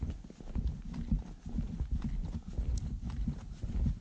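Footsteps on a dirt forest trail: a steady run of dull, irregular thuds.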